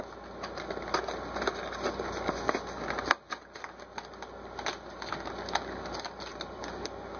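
Plastic blister packaging and card backing of a die-cast toy car two-pack being pulled and torn open: a run of irregular crackles and clicks, with one sharp snap a little under three and a half seconds in.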